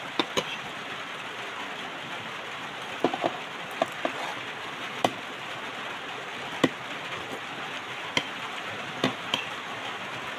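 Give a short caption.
Scattered light clinks and taps of a spoon and bowls at a meal over a steady, even hiss.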